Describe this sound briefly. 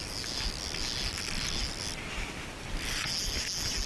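Spinning reel being worked on a fishing rod: a faint hissing whir in stretches.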